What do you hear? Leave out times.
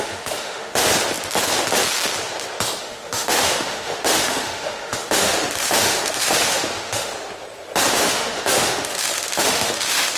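A consumer fireworks battery (cake) of 50 shots of 20 mm calibre firing in rapid succession.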